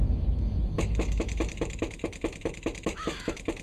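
A deep boom dies away in the first second, then crows caw in a quick run of short harsh calls, about four a second.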